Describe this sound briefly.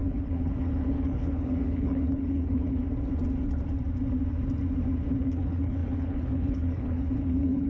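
Steady wind rush and tyre rumble from riding a road bike at speed, picked up by a bike-mounted camera; it holds level throughout with a low hum.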